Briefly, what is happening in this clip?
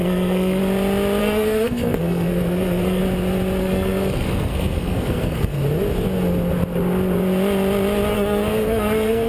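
Subaru WRX's turbocharged flat-four engine driven hard around a race track: its note climbs repeatedly under acceleration and drops sharply at each gear change or lift for a corner. Heavy wind and road noise on the externally mounted camera run underneath.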